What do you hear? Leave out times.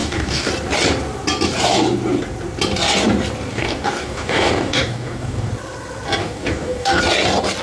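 Metal spatula stirring chopped onions frying in oil in a metal kadai: repeated irregular scrapes and clinks against the pan over the sizzle of frying.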